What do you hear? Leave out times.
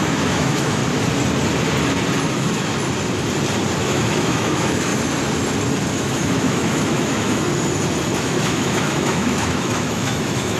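Long freight train of covered wagons rolling past at speed: a loud, steady rumble and rattle of wheels on the rails.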